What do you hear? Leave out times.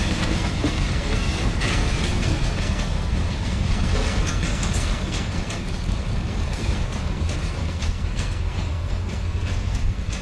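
Freight train of tank cars rolling past, the wheels clicking over rail joints above a steady rumble.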